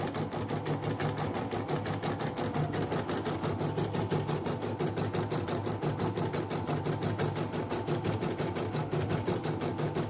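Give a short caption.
CNY portable embroidery machine stitching at speed: the needle bar and hoop drive make a rapid, even mechanical clatter. Freshly serviced, it is running smoothly.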